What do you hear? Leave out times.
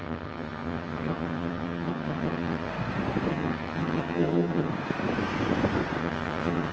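Outdoor street noise: road traffic passing.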